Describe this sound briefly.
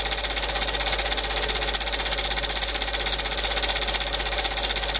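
Super 8 film projector running with a steady, unchanging mechanical whirr and hum.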